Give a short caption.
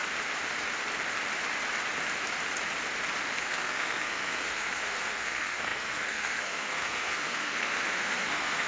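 Steady rain falling, an even hiss with no pauses or changes.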